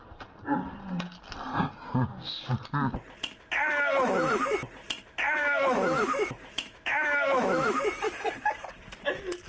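A person gives three long, loud cries in a row, each falling in pitch. A few sharp clicks come just before the first cry.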